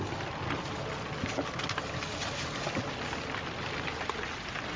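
Light rain falling: a steady hiss with scattered drops ticking, and two sharper taps about one and a half to two seconds in.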